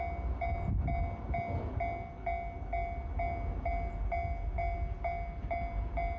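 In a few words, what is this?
level crossing bell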